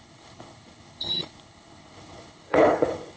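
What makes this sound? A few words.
pouring water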